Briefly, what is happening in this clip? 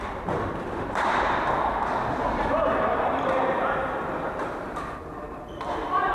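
Badminton rally in a large indoor hall: sharp racket hits on the shuttlecock.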